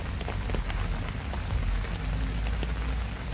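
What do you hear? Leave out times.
Steady rain falling on garden plants.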